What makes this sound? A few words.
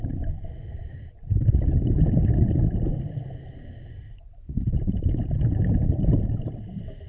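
scuba regulator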